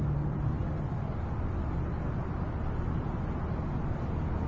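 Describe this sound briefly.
Road traffic.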